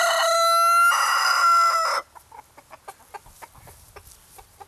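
Rooster crowing once, a loud crow of about two seconds that changes pitch partway through and cuts off. It is followed by faint clucks and small ticks from the flock.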